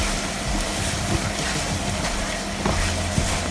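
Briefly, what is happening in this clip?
Thick tomato stew sizzling in an oily pan while a wooden spoon stirs it, the spoon knocking lightly against the pan now and then, over a steady low hum.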